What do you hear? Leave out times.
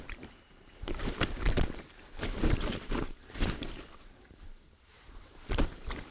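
A scaled carp thrashing in a deep carp unhooking mat, its body and tail slapping irregularly against the wet mat in several bursts of loud thumps.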